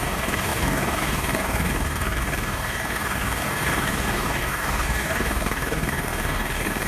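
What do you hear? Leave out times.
Eurocopter AS350 B2 A-Star helicopter in flight, heard from inside the open-door cabin: a steady rotor and turbine din with a constant whine over a deep rumble.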